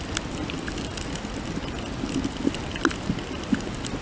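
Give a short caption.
Underwater coral reef ambience: a steady low hum with scattered sharp clicks and crackles.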